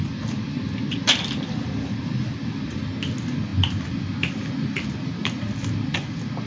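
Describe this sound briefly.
Light plastic clicks and taps as oyster mushroom baglogs, sawdust-filled plastic bags with plastic neck rings, are handled one after another.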